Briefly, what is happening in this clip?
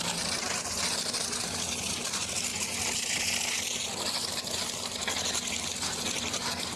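High-pressure water spray hissing from a pressure washer's gun onto a motorcycle and wet pavement, the hiss swelling and thinning as the jet moves, over the steady hum of the washer's motor.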